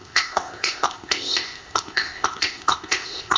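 Repeated sharp finger snaps, about four a second and unevenly spaced.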